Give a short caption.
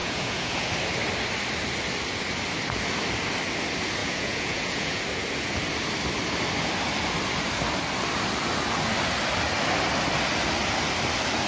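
Waterfall: a steady rush of falling water, slowly getting louder.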